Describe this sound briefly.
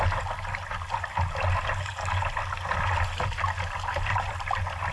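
Sea water lapping, sloshing and gurgling against a GoPro camera sitting at the waterline beside a slow-moving kayak.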